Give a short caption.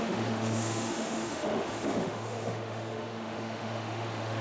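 SEPTA Regional Rail electric multiple-unit train pulling away from the platform: a steady motor hum over rolling wheel noise, fading as the train recedes.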